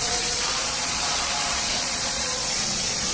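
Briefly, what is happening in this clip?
Small electric RC helicopter (Heli-Max Novus 125CP) with an upgraded brushless motor spooling up.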